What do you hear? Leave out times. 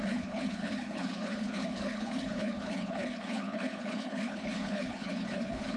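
Dense, steady clanging of many large goat bells (kypria) strapped round the waists of Skyros carnival Geroi, shaken together in a continuous loud din.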